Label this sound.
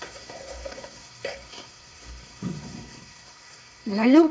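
frying food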